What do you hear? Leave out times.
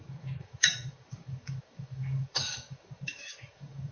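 Metal spoon clinking and scraping against a glass bowl and a ceramic plate as custard vermicelli is spooned out: four short sharp clinks.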